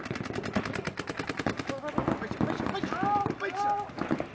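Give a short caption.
Paintball markers firing in rapid, near-continuous strings of shots, with voices shouting over the gunfire.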